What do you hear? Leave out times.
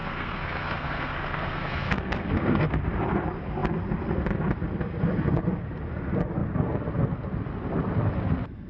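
Thunder rumbling over a steady rushing hiss.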